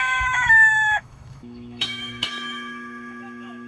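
A rooster crowing, its call ending about a second in; then, more quietly, bell-like chimes strike twice over a low steady drone and ring on.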